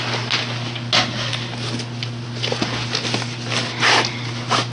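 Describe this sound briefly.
Plastic VHS cassettes and cases being handled: scattered sharp clicks and clacks with short rustling bursts, over a steady low hum.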